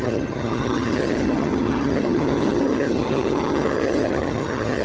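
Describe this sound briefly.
Freight cars of a BNSF intermodal train rolling past in a steady rumble, their wheels clacking over the rail joints.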